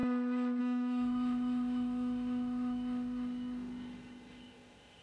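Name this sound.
cricket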